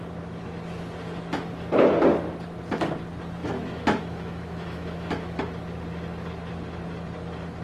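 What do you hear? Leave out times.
Steady low electrical hum of room ambience.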